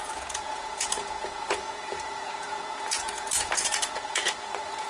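Scattered light clicks, taps and crinkles of a small cardboard parcel and its paper-and-tape wrapping being handled and picked at while someone works out how to open it.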